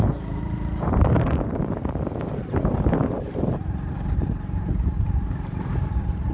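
A vehicle engine running under heavy, uneven wind rumble on the microphone, recorded while moving along a road.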